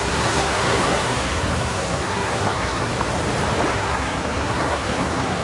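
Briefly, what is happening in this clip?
Heavy ocean surf.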